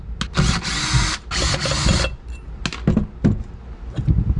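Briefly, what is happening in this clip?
Hand tools and small metal parts from a dismantled blower motor being handled on a metal workbench.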